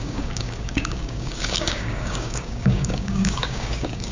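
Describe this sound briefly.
Close-miked chewing and biting of breaded boneless chicken wings dipped in ranch, with small wet mouth clicks.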